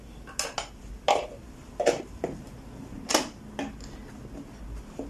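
A metal spoon tapping and clinking against a plastic tub and the rim of a pot as ground pepper is scooped out and knocked into the soup: an irregular series of sharp clicks and taps.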